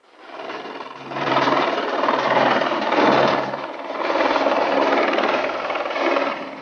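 Helicopter flying overhead: a fast, steady rotor chop over the engine, fading in at the start and loudest about three seconds in.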